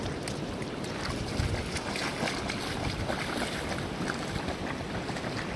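Water splashing and sloshing as two large Bucovina Shepherd Dogs wade through a shallow river, with many small splashes throughout. Wind gusts buffet the microphone with a low rumble a couple of times.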